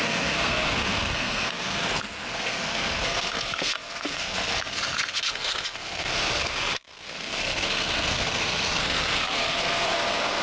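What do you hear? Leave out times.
Suzuki Jimny's four-cylinder engine running as it drives over rough grass, its revs stepping up and down, with wind buffeting the microphone.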